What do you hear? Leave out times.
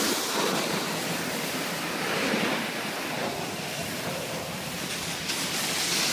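Snowboard sliding over groomed snow, a rushing scrape that swells and fades as the rider carves turns, with wind buffeting the microphone.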